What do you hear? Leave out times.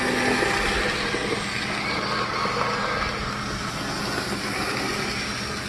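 Märklin Z-scale 2-8-2 model steam locomotive running steadily around the track: a small electric motor whirring with its wheels running on the rails, over a steady low hum.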